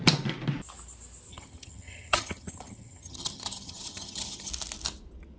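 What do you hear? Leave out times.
Handling noises from a glass aquarium still in its cardboard packaging and pieces of dry reef rock being picked up and moved: several stretches of rustling and scraping with scattered sharp clicks.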